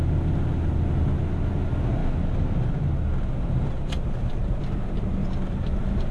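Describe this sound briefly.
Heavy rigid truck's diesel engine and road noise heard from inside the cab while driving: a loud, steady low drone whose note shifts a few times.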